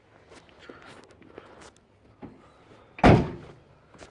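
Door of a first-generation Toyota 4Runner slammed shut once, about three seconds in, with a short ringing decay. Before it come faint rustles and small knocks.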